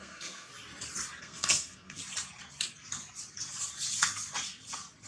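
Dry leaves rustling and crackling in short irregular bursts, with two sharper crackles about one and a half seconds in and near the end.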